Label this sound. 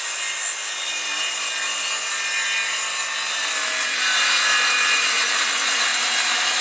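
circular saw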